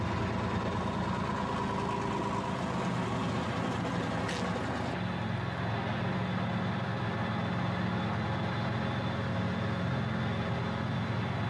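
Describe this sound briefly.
Cummins 220 diesel engine of a Lima Model 65-T shovel's four-axle truck carrier running steadily as the machine drives.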